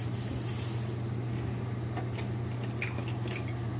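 A few light clinks of cookware on a gas stove, the loudest about three seconds in, over a steady low hum.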